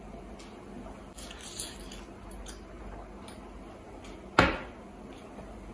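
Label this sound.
drinking glass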